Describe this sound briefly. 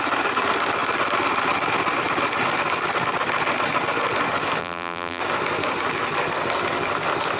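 Small BangGood hot-air Stirling engine with a vertical crankshaft running fast: a steady rapid mechanical rattle from its spinning flywheel, gears and linkages.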